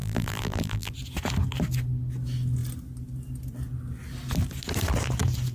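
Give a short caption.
Fingers handling a phone close to its microphone: irregular scrapes, rubs and knocks, over a steady low hum.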